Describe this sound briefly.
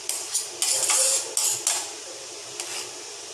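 Kitchen knife cutting ridge gourd on a stainless steel cutting board: irregular sharp taps of the blade striking the steel.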